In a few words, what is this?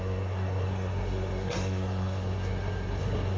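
tractor engine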